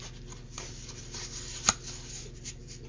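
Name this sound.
paper packaging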